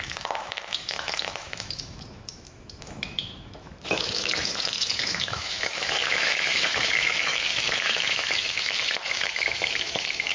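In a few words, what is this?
frying oil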